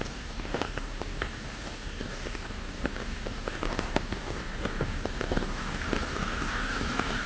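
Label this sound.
rain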